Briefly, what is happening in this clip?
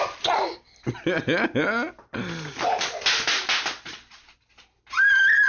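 Bubble wrap crackling and popping under a toddler's bare feet as he runs across it, in quick runs of sharp pops.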